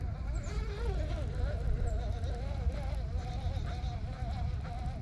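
Baitcasting reel being cranked to retrieve a swimbait, a buzzing whir that starts about a second in and wavers in pitch with the turning of the handle, over a low rumble.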